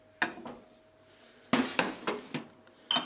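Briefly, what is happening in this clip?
Kitchenware clattering: a ceramic plate and a metal pot being handled on a gas stovetop.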